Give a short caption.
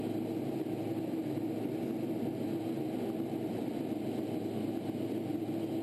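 Steady jet drone and rushing airflow inside a T-38 chase plane's cockpit in flight.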